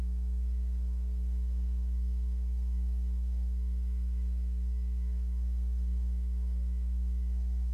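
Steady low electrical mains hum, unchanging, with nothing else heard.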